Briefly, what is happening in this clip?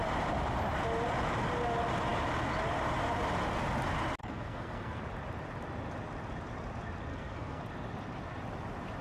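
Fire trucks' diesel engines idling, a steady engine noise with no siren.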